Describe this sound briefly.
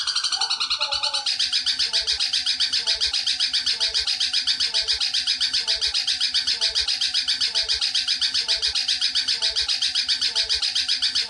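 Looped birdsong tutor recording.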